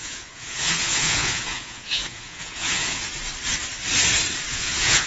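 Black plastic bin bag and clear plastic wrap rustling and crinkling as they are handled and pulled apart by hand, in several swells of rustle a second or so long.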